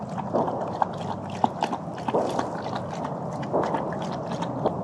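Catahoula leopard dog lapping water, a run of short, irregular wet clicks a few times a second.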